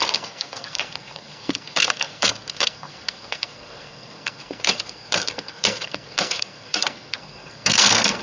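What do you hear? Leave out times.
Machete chopping and splitting green bamboo poles: irregular sharp strikes, some in quick runs, with the cracking of the bamboo as it splits.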